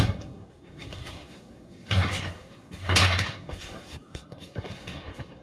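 Pneumatic folding passenger doors of a Karosa B732 city bus opening: two loud bursts of noise about a second apart, roughly two seconds in, after a sharp knock at the start.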